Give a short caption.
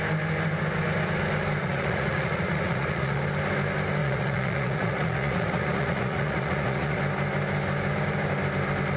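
DJI Phantom quadcopter's electric motors and propellers humming steadily in flight, the pitch shifting a little now and then.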